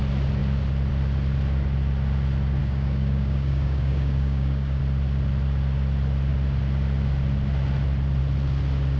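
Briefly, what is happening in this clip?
Small aircraft's engine running with a steady, loud drone.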